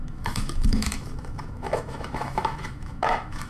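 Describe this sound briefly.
Trading-card packaging being opened and handled.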